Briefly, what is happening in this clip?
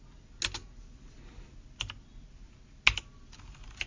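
Computer keyboard being typed on: scattered single keystrokes with pauses between.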